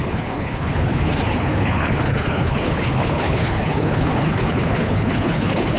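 Steady city street traffic noise, a low rumble of vehicles, with one short sharp knock right at the start.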